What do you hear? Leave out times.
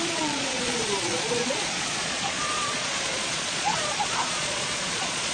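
Waterfall: water cascading down rock ledges, a steady rush.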